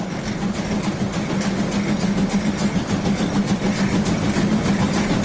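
DR class 01.5 steam locomotive working hard up a steep grade, heard from its cab. The running noise is steady with a constant low hum, and a fast, even pulse of exhaust beats runs through it.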